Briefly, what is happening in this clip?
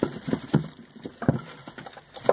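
Plastic packaging crinkling and rustling, with irregular clicks and taps as cosmetic products are handled.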